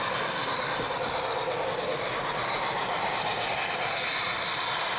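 Model freight train of boxcars rolling along layout track: a steady rolling rumble and clatter of wheels on rail.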